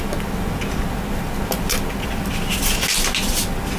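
Powder sachet being shaken and tapped over a plastic shaker cup to empty the last of the powder: a few faint ticks, a brief rustle about three seconds in, and a sharper knock near the end.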